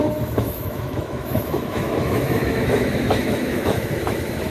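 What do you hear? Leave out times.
Passenger express coach running at speed, its wheels clattering rhythmically over the rail joints, heard close from an open door.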